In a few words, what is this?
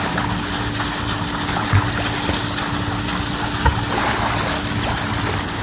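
pool water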